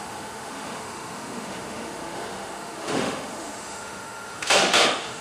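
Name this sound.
train air hiss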